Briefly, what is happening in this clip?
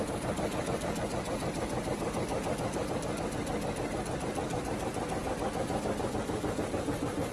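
Vamatex P1001 rapier loom running and weaving: a fast, steady mechanical clatter that keeps an even level.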